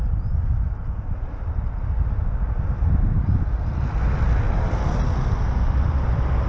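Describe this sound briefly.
Wind buffeting the microphone of a camera on a moving bicycle.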